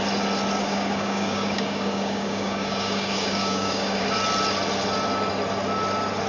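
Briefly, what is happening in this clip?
Diesel engine of a tracked logging machine running steadily on a steep slope, with a warning alarm beeping at an even pace throughout.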